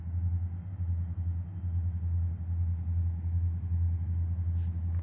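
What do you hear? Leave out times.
Approaching CSX SD40-2 diesel locomotives with EMD 16-cylinder two-stroke engines: a low rumble that grows steadily louder.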